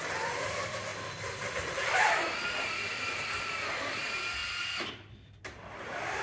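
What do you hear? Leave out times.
FRC competition robot driving: its electric drive motors whine, the pitch rising and falling as it speeds up and slows.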